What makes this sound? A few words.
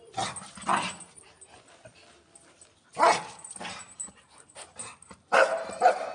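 dog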